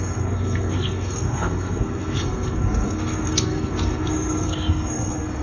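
Outdoor background with a steady low hum and a thin steady high tone, broken by a few short bird chirps and scattered faint clicks.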